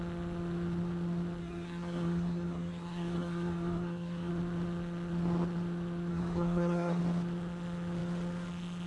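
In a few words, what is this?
electric motor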